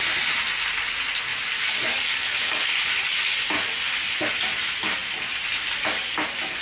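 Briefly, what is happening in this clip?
Sliced onions sizzling in hot tempering oil in a small kadai.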